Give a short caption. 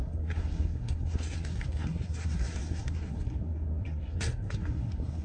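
Steady low rumble of a car idling, heard from inside the cabin, with faint scattered crunches and clicks of someone chewing a bite of a chicken sandwich.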